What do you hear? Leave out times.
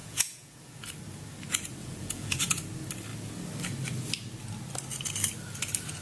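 Small screwdriver prying at the thin steel plate of a small AC synchronous motor: a string of light metallic clicks and scrapes.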